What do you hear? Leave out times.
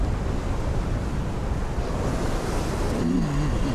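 Ocean surf washing and breaking against a rock ledge, with wind on the microphone.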